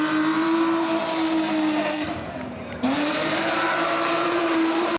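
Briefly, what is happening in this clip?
Hillclimb race cars, BMW 3 Series saloons among them, driven hard through hairpins: engines revving up and dropping back over and over, with tyre squeal as the cars slide.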